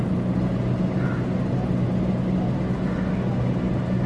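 A steady low mechanical hum, with faint voices in the background.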